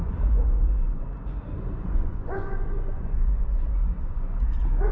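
Steady low rumble of wind buffeting the microphone, with two short pitched yelps, one about halfway through and one at the very end.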